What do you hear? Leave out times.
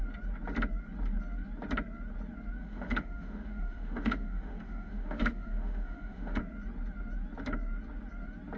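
Plow truck's windshield wiper motor whining.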